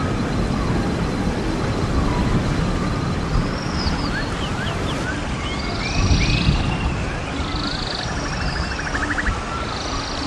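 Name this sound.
animal calls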